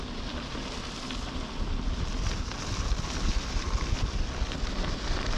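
Wind rushing over the microphone of a moving bicycle, with the rumble and small ticks of knobby tyres rolling over a gravel road. It gets louder about one and a half seconds in.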